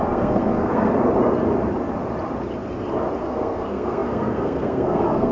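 Steady rushing background noise, even in level, with no bird calls or distinct knocks.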